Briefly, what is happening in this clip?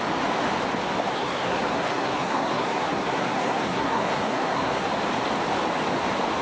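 Mountain stream running high, rushing white over boulders and small cascades: a steady, unbroken rush of water.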